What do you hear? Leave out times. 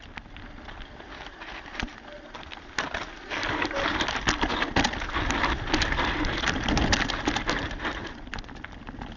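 Mountain bike ridden over a rocky dirt trail, heard from the rider's camera: tyres crunching over stones, the bike and camera mount rattling with many sharp knocks, and wind rumbling on the microphone.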